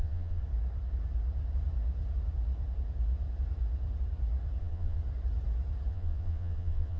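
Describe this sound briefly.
Canadian Pacific diesel freight locomotive approaching over a steady low rumble.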